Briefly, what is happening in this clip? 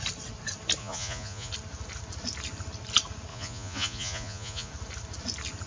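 People eating cooked crocodile eggs by hand, chewing with many irregular wet mouth clicks and lip smacks.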